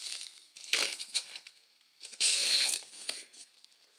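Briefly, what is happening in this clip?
Cardboard shipping box being torn open and handled: packing tape ripping, flaps scraping and rustling, and cellophane-wrapped cigar packs crinkling, in irregular bursts with a few sharp knocks.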